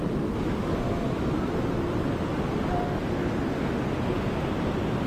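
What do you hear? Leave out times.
Steady wash of surf breaking on the shore, mixed with wind rumbling on the microphone.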